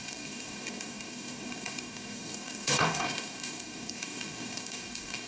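Roasted red peppers and shredded turkey sizzling in olive oil in a frying pan, with a steady hiss and scattered small pops. A single sharp knock sounds about two and a half seconds in.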